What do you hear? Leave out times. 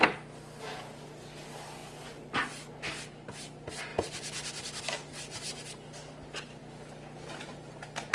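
Kitchen prep handling: irregular light knocks and clicks of utensils and containers on the counter, with some rubbing and scraping, over a steady low hum.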